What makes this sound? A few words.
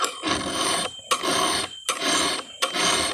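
chainsaw file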